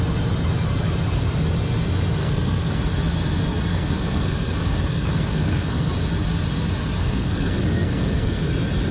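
Footplate noise of the LNER Class A4 steam locomotive 60009 under way: a loud, steady din with a deep rumble from the locomotive working and running along the rails.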